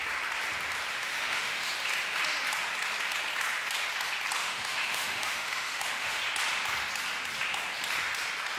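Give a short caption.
Audience applauding.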